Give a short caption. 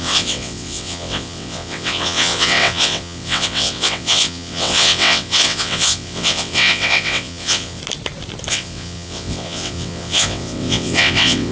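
Handling of candy on a plastic Lego baseplate: scattered crinkles of plastic candy wrappers and small clicks of jelly beans being set down, in short irregular bursts.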